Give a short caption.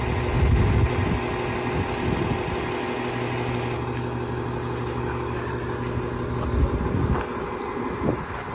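Crane truck's engine running steadily while the boom holds the flagpole, a low even hum.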